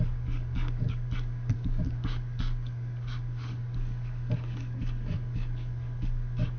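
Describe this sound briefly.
Irregular short scratches and taps of a pen stylus working a drawing tablet during brush strokes, over a steady low electrical hum.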